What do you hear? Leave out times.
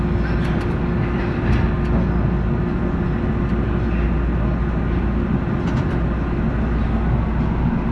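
Toronto subway H6 train running through a tunnel, heard from the front car: a steady rumble with a motor hum.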